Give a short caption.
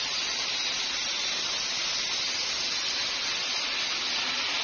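Large sawmill band saw cutting lengthwise through an old teak log, a steady hissing rush of the blade in the wood.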